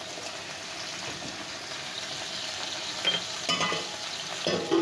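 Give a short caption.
Eggplant slices frying in hot oil in a non-stick pan: a steady sizzle that grows a little louder as the pan fills.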